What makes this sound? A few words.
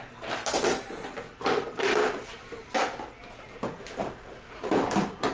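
handling noise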